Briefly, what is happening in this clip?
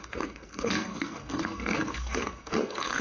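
Hard clear ice being bitten and chewed.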